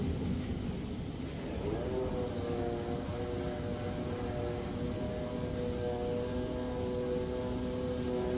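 Automatic glue-laminating toilet paper making machine running: a steady mechanical noise with a knock just after the start. About one and a half seconds in, a motor whine rises in pitch and then holds steady, joined a second later by a thin high whine.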